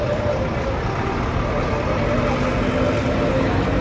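Steady low rumble of vehicle engines and traffic, with no sudden sounds.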